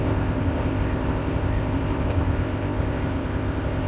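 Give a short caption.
Steady engine and road noise inside a moving vehicle's cabin: a constant low rumble with a steady hum, unchanging throughout.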